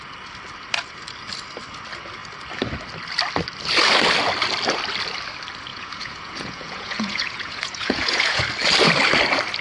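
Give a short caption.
Kayak paddle blades dipping and splashing as a small inflatable dinghy is paddled along a river, the strokes coming in short runs over a steady hiss.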